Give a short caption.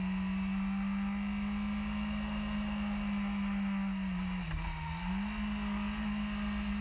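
Honda sport bike engine running hard at high, steady revs while cornering on a racetrack.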